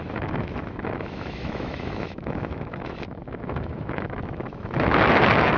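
Wind buffeting an action camera's microphone on a selfie stick during a tandem paraglider flight, a rough, gusty rush. It gets much louder about four and a half seconds in.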